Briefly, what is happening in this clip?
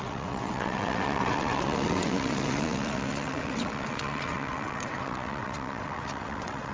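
A motor vehicle going by.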